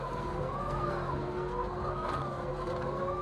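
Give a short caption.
Twin-shaft wood shredder running under load, its toothed rotors crushing blocks of wood.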